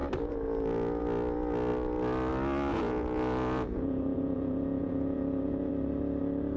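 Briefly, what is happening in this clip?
Yamaha R1 sport bike's inline-four engine under way: the revs fall away, hold steady.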